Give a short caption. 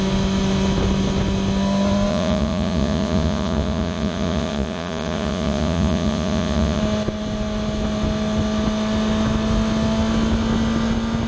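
Kawasaki ZX-6R's inline-four engine running at a steady cruise, heard from a GoPro mounted on the motorcycle over a steady rush of noise.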